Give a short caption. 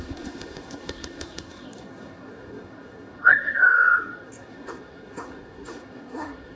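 A five-month-old African grey parrot chick, just starting to whistle, gives three short whistles, each a quick jump up in pitch that settles on a steady slightly lower tone.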